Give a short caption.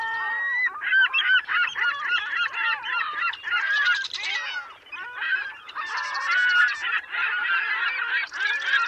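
A large flock of birds calling all at once, many overlapping honking and squawking calls with brief louder flurries.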